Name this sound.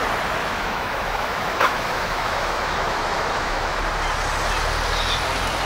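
ambience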